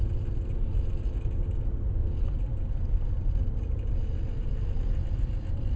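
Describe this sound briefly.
Robot wheel drive made of hobby servos modified for continuous rotation, whirring steadily through their gear trains as the robot turns in place, over a steady low rumble.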